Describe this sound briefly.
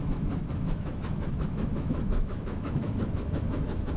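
Narrow-gauge steam train heard from aboard its coaches.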